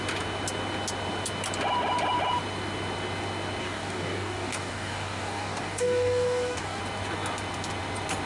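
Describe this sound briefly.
Steady flight-deck noise in a Boeing 747-400ERF freighter cockpit: a constant low hum under a hiss, with scattered light clicks.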